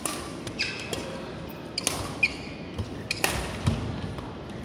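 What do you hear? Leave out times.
Badminton rally.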